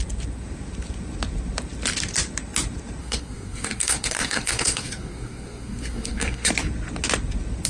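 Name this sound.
plastic bag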